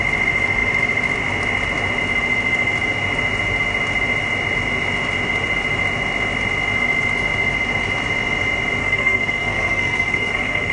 Sound effects > Other mechanisms, engines, machines
Máy Xoáy Đậu Nành - Machine To Fu Bean
Machine for make tofu. Record iPhone 7 Plus smart phone. 2025.01.28 06:16
tofu, machine